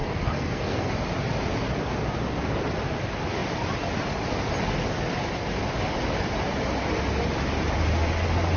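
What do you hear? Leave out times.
Steady rush of water pouring over rock ledges and through shallow rapids of a river cascade.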